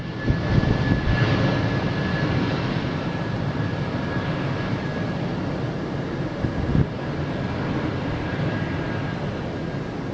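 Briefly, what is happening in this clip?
Jet airliner on approach to land, its engines running with a steady rushing noise and a thin high whine that slowly falls in pitch.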